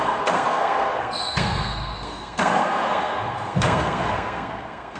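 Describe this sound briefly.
Racquetball rally: a steady string of sharp smacks of the ball off racquets, the front wall and the hardwood floor, each ringing out in the enclosed court's echo.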